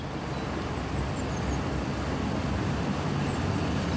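A small 4x4 driving slowly through deep water on a flooded road: low engine rumble under a steady wash of water and falling rain.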